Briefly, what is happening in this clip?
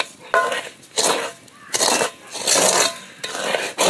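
A flat spatula scraping and stirring in a cast-iron wok, as rice flour is cooked into a thick, sticky kalu dodol paste.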